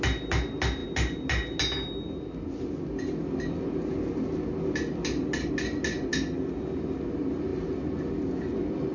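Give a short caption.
Blacksmith's hand hammer striking hot steel on an anvil in quick runs of blows, the anvil ringing with each strike.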